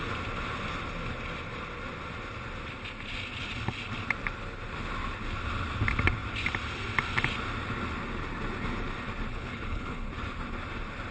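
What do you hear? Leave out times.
Wind rushing over a helmet-mounted camera and the steady roll of a downhill skateboard's wheels on asphalt at racing speed, with scattered short ticks throughout.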